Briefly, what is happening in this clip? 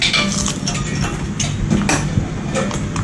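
Plastic plug connectors and clips of a Honda K24 engine wiring harness clicking and clattering against each other and the engine as the loose harness is handled, in irregular sharp clicks.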